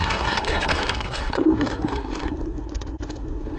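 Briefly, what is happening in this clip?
Toy Thomas the Tank Engine rolling along the plastic track of a Roaring Dino Run play set, with a steady rattling rumble.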